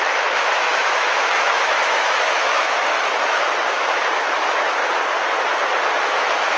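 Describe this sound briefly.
Muddy floodwater rushing in a torrent past an undercut road embankment: a steady, unbroken rushing noise.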